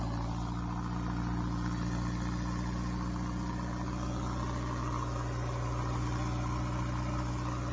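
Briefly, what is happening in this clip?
Turbocharged Honda B18B 1.8-litre inline-four running on its first start after the turbo install.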